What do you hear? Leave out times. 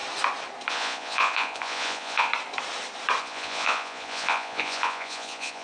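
Wooden rolling pin rolling out puff pastry on a floured wooden worktop.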